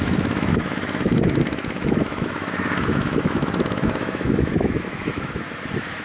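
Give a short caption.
Kubota ZT155 single-cylinder diesel engine of a two-wheel walking tractor running steadily under load as the machine, stuck in sticky paddy mud, hauls a loaded trailer. Irregular wind buffeting on the microphone sounds over it.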